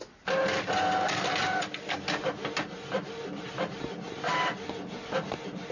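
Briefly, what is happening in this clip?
Canon PIXMA MG2570s inkjet printer printing a page: the paper feed and the print head carriage running with rapid clicking, with a few louder spells of motor noise.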